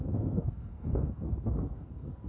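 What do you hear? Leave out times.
Wind and handling noise rumbling on a phone's microphone in uneven gusts as the phone is moved about in the hand.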